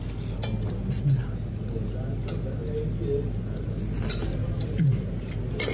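Restaurant background: a steady low hum under distant chatter of other diners, with a few short clinks of cutlery and plates.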